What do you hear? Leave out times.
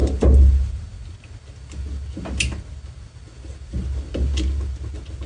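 Irregular sharp clicks and light knocks of plastic parts being handled: wire connectors pulled off and pushed onto washing-machine water inlet valves, with dull handling bumps underneath.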